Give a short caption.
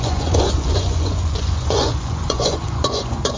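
Metal spatula clanking and scraping against a wok as food is stir-fried and sizzles.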